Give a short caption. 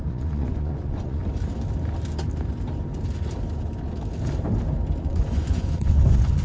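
Airbus A350 cabin noise on the approach to landing.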